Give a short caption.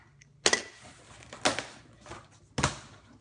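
A cardboard shipping box being opened: a box cutter scraping along the taped seam.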